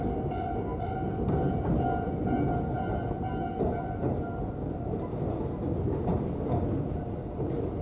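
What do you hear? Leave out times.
Interior of a Kōnan Railway Ōwani Line electric train running, a steady rumble with the clickety-clack of the wheels over rail joints.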